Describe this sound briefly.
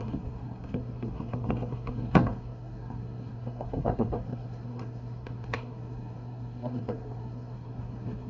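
Scattered light clicks and taps of small hand tools against a smartphone being taken apart.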